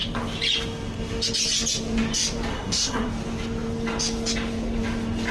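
Budgerigars chirping and squawking in a string of short, high calls that thin out toward the end, over a steady low hum.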